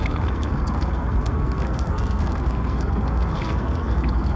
Vltava river ripples on the landing stage, U Ledáren, Praha, Czechia - Vltava ripples on the landing stage
With normal ears it is rather difficult to hear the river Vltava at Braník as traffic noise from the autobahn on the opposite bank continuously drowns out most quieter sounds including water ripples, rowing boats and kayaks. However, at some spots small waves breaking on stones at the river's edge are audible. Here the landing stage creates water eddies and gurgles that are audible. At the end the wind ruffles the microphones.